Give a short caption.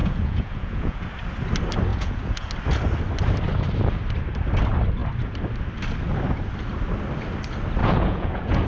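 Wind rushing over an action camera's microphone on a moving bicycle, with street traffic and frequent short knocks and rattles from the ride.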